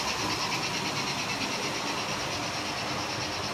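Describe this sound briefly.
MERKUR steam sound module in a JEP 141 P tinplate model steam locomotive playing rapid, steady steam-engine chuffing as the locomotive runs.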